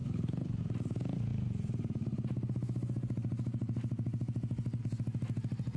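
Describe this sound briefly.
Yamaha Aerox 155's single-cylinder four-stroke engine idling through an aftermarket exhaust, a steady, evenly pulsing beat.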